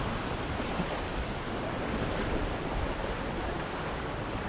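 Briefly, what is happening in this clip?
Steady rushing noise of wind and surf.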